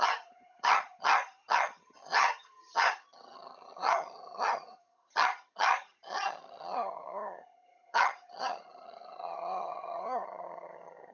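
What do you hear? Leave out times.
A small dog trying to howl.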